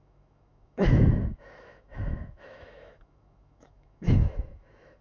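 A man breathing hard with exertion: two loud, forceful exhales, about half a second in and again near the end, with quieter breaths in between.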